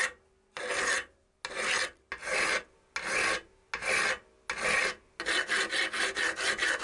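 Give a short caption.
Rasping hand strokes of an abrasive or file on a workpiece: about eight slow, separate strokes.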